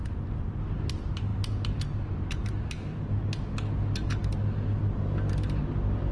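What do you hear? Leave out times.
Ratchet and torque wrench clicking irregularly, with light metal clinks, as the engine's lower-block bolts are run down and tightened to torque. A steady low hum runs underneath.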